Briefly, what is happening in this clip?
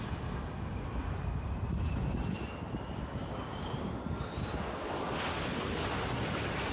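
Embraer E175 regional jet's twin jet engines on landing rollout: a low rumble with a thin whine that rises in pitch.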